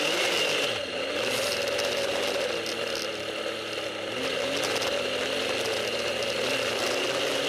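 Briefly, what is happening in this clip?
Snowmobile engine running hard, its pitch rising and falling with the throttle.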